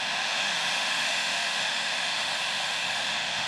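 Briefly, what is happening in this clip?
Sky Bacon Blooming Glory fountain firework burning, with a dense fast crackle of sparks.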